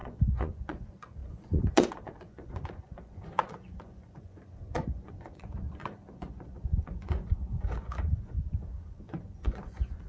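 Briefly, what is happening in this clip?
ZunSport mesh grilles being pushed by hand into a Porsche 911's front bumper intakes: irregular clicks, taps and knocks as the tabs are pressed home.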